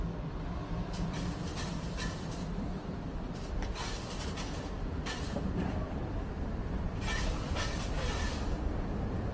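Steady low rumble of city background noise, with several irregular stretches of hiss laid over it.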